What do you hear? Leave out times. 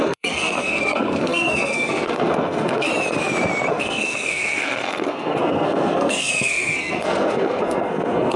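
A dense barrage of fireworks and firecrackers going off on all sides, a constant crackle of bangs and pops.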